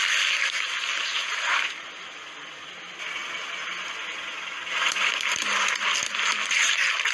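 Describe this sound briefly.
A car tyre rolling over and crushing small objects, including an apple, plastic tiara headbands and a wrapped ice lolly.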